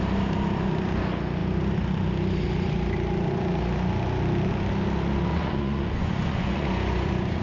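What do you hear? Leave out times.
Rental go-kart engine running hard, heard from on board the kart.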